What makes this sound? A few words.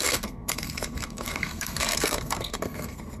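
foil wrapper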